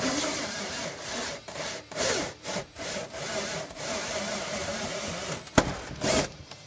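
Cordless drill driving a 1¼-inch hole saw through the plastic firewall panel: a rough sawing, grinding sound that swells and eases with short pauses as the saw bites. A sharp click stands out about five and a half seconds in.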